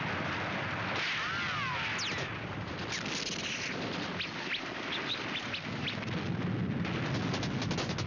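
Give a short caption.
Continuous battle sound of rapid machine-gun and small-arms fire.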